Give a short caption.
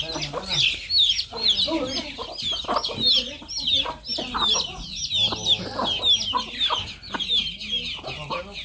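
A flock of hens and chicks feeding: a constant chorus of many chicks peeping high and fast, over the hens' lower clucking.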